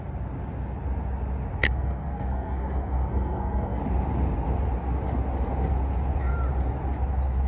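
Steady low outdoor background rumble, with one sharp metallic click about two seconds in from the battery terminal bolt being hand-screwed down.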